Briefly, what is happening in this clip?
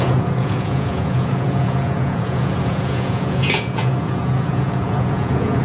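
Broccoli and shrimp being lifted out of boiling water in a wok with a perforated metal strainer ladle: water splashing and draining back into the wok, with several metal clinks and scrapes of the ladle against the wok.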